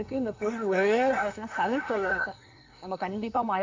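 A Kadaknath rooster crowing once, a long drawn-out call of about a second and a half starting about a second in, over a woman's talking.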